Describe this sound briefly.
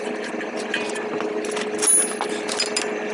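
Metal clicks and clinks of hands and tools working a rear brake caliper.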